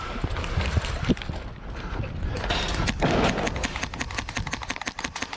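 Rapid string of airsoft shots, about seven or eight a second, from an HPA SIG MCX airsoft rifle with a PolarStar Kythera engine, in the second half. Before it come low thumps of running footsteps and a loud knock.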